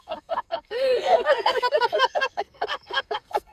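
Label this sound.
voice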